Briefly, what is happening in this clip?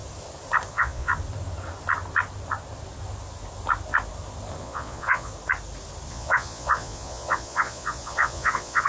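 Mallard ducks feeding.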